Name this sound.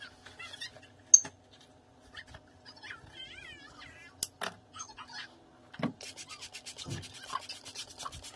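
hairbrush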